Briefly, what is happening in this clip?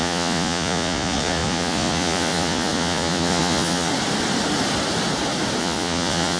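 A river in flood rushing and churning, fast turbulent floodwater making a steady, loud rushing noise with no let-up.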